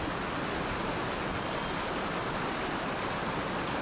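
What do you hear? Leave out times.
Mountain headwater stream rushing over small cascades and between boulders, a steady full rush of water. The stream is running high with rain and snowmelt.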